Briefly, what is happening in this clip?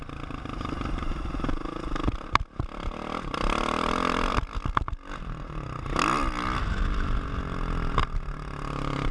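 Kawasaki KX450F single-cylinder four-stroke motocross engine being ridden hard, its pitch repeatedly climbing under throttle and dropping at gear changes and corners. Wind buffeting and knocks from the bike-mounted camera run through it.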